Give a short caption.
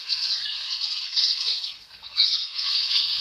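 A large colony of zebra finches calling all at once.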